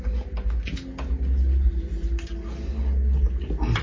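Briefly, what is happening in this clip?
Eating sounds: chewing and mouth smacks with small clicks of fingers and food against plates while eating rice and curry by hand, over a steady low hum.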